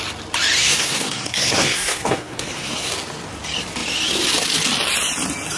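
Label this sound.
RC car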